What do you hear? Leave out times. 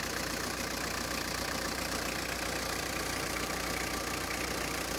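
Peugeot 206's 1.9-litre four-cylinder diesel engine idling steadily, with the fast, even clatter of diesel combustion.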